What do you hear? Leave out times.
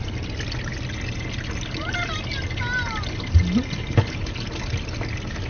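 Water pouring and trickling over a car's windows as they are scrubbed with a sponge, heard from inside the car.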